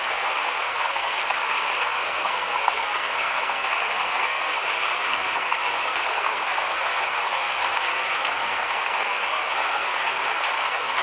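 A small stream pouring over a rock ledge and splashing steadily into the pool below, a continuous even rush of water.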